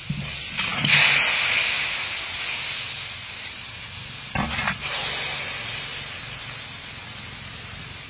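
Hot wok of fish curry hissing and steaming. A loud hiss starts sharply about half a second in and slowly dies away, and a second sharp burst of hiss comes about four and a half seconds in.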